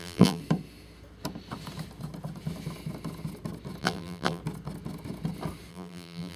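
Plastic outlet cover plate being handled and fitted over a wall receptacle: scattered small clicks and scrapes, with a sharper click about half a second in.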